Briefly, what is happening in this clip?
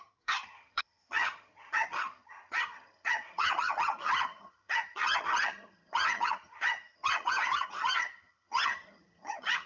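Small dogs barking angrily.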